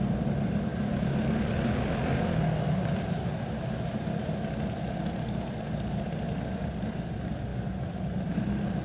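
Several quarter midget race cars' single-cylinder four-stroke Clone engines running together as they lap a dirt oval, a steady engine drone that eases off slightly about three seconds in.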